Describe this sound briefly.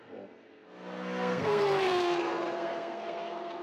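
V8 touring race cars running at speed, several passing one after another, each engine climbing in pitch and breaking off sharply at the gear changes before climbing again.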